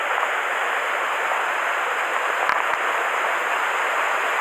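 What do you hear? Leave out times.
Mountain stream water running steadily over rocks.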